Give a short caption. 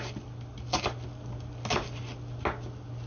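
Chef's knife chopping an onion on a plastic cutting board.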